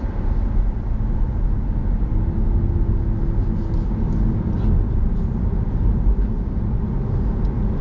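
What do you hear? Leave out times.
Honda Civic e:HEV hybrid on the move, heard from inside the car.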